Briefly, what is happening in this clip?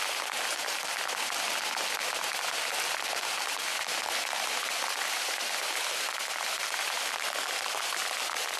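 Steady rain falling, a hiss dotted with many sharp raindrop ticks close by.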